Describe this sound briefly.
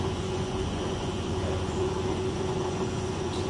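Beko washing machine spinning its drum on an intermediate spin with an unbalanced load, a steady mechanical hum and rumble.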